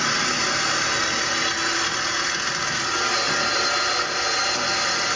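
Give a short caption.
Reciprocating saw running steadily, its blade cutting into a Macintosh Classic II's plastic case and metal chassis.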